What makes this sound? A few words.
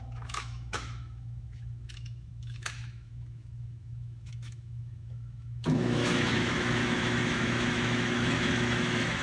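target carrier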